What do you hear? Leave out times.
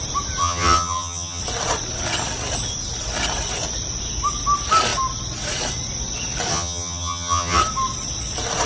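Nature ambience of a steady high insect drone.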